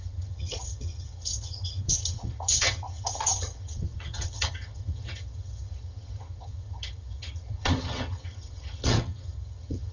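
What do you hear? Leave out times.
Scattered light clicks, rustles and jingling from kittens batting at cat toys and a person moving about the room.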